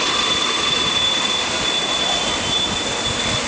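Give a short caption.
Miniature live-steam locomotives hissing steam steadily.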